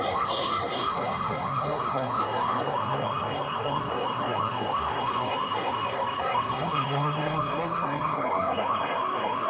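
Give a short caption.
Fire engine siren sounding a loud, fast yelp.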